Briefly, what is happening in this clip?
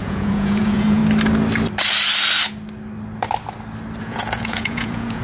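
Power screwdriver running in short bursts as screws are backed out of a plastic lock housing, with small clicks of parts being handled between runs.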